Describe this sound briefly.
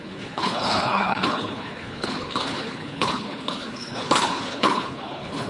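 Frontón rally.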